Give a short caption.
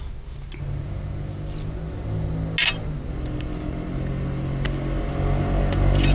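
Cookware clinking.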